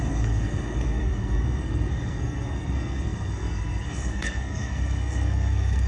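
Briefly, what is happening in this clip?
A steady low rumble of traffic-like background noise.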